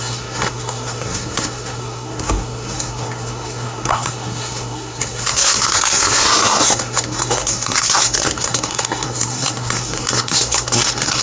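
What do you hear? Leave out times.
A trading card pack's wrapper being torn open and crinkled by hand. There are a few light clicks and rustles of cards being handled first.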